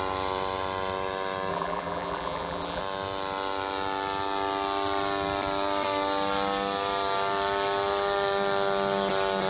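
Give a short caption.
Ohlsson & Rice Compact III two-stroke gasoline engine on an RC airplane, running with its propeller.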